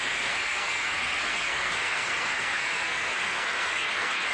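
Large seated audience applauding, a dense, steady clapping.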